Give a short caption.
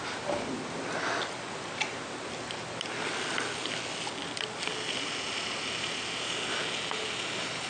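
A dog sniffing at a red rubber Kong toy.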